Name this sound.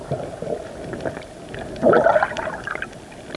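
water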